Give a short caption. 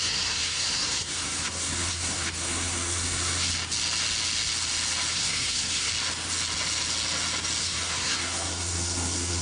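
Air carbon arc gouging on a steel excavator boom: the ArcAir torch's arc, fed with compressed air at 70 psi through a 3/16-inch carbon rod, makes a loud steady rushing blast over a low hum as it blows out molten metal.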